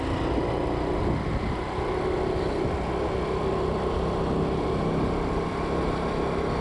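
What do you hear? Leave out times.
Motor scooter engine running under the rider while riding through motorbike traffic.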